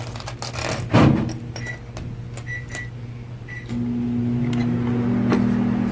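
Small plastic LEGO pieces clicking and clattering as they are handled on a wooden table, with one sharp louder clack about a second in. A steady low hum comes in a little past the middle.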